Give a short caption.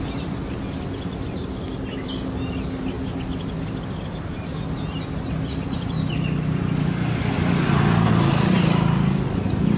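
Outdoor ambience of small birds chirping and calling among trees, over a steady low hum.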